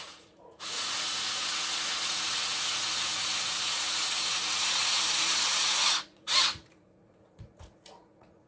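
Small cordless screwdriver running as it drives screws into a plastic tool housing. There is a brief run, then a steady run of about five seconds, then another short burst, followed by a few light clicks near the end.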